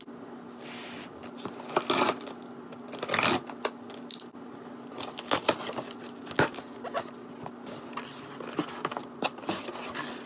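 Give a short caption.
Packing tape on a cardboard box being slit with a utility knife and torn, in sharp clicks and short rips.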